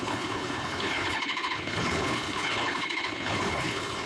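A car's starter motor cranking the engine over and over without it catching, in a pattern that repeats about every second and a half.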